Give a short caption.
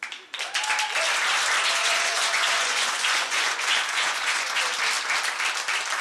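Audience applauding.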